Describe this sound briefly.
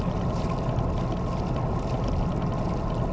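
Sailboat's inboard engine running steadily under way, a low, even drone mixed with the wash of water and wind.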